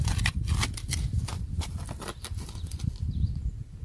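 Hands digging wild chives out of dry, stony soil: irregular crunching and scraping clicks of dirt and small stones, thinning out after about two and a half seconds, over a low rumble.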